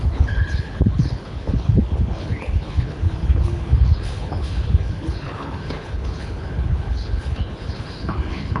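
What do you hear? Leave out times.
Outdoor background of faint voices with scattered short knocks over a steady low rumble.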